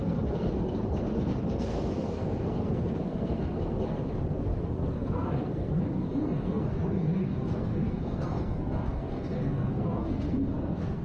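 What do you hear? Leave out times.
Wooden roller coaster train running along its track, a loud steady rumble and clatter.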